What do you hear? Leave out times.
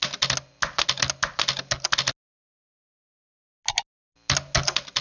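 Computer keyboard typing: three runs of rapid key clicks.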